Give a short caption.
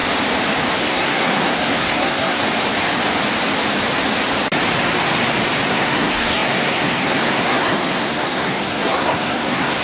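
Heavy tropical downpour: rain falling hard and steadily, an even, unbroken hiss.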